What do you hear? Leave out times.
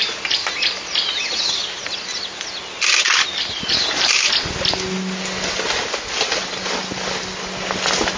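Small birds chirping with short falling calls.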